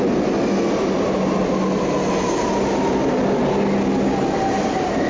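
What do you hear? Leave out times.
Original-build PATCO rapid-transit train pulling into the station.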